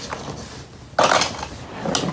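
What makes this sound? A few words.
debris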